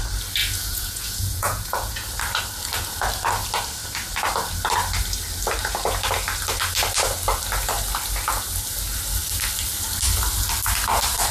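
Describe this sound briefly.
Raw peanuts deep-frying in hot oil in a steel mesh strainer, sizzling and crackling steadily.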